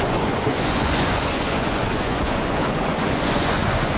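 Steady wind buffeting the microphone over the rush of water and bow spray along the hull of a J/70 sailboat moving fast in a strong breeze.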